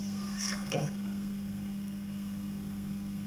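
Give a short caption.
A steady low hum with a few sharp clicks and taps as multimeter probes touch and a circuit board is handled.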